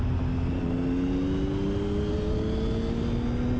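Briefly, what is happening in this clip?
Motorcycle engine running at highway speed over a steady rush of wind and road noise.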